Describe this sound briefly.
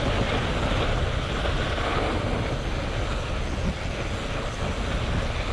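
Mountain bike descending a loose dirt and gravel trail at speed: a steady rush of wind on the on-bike camera's microphone, heaviest in the low rumble, mixed with tyre noise on the gravel.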